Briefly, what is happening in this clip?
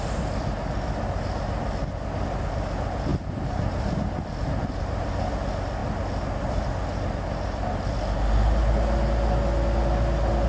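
Old crawler crane's engine running steadily as it lowers a narrowboat on its slings.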